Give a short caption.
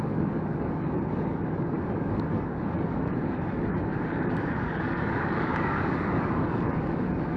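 Nissan Micra K12's engine, heard from inside the cabin, pulling away and accelerating through the gears.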